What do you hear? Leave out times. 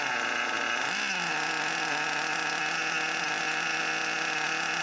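O.S. RG .21 nitro engine running in an RC car on its first break-in heat cycle, its piston pinch still very tight. It runs fast and steady.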